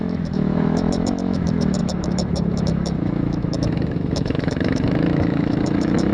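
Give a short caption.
Off-road motorcycle engine running over a gravel track, heard from the rider's helmet.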